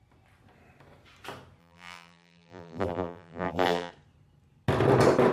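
A series of short rubbing and scraping strokes as a hand wipes across a plastic shower pan around a freshly fitted drain, clearing away excess silicone. There are about five swipes, and the loudest and longest comes near the end.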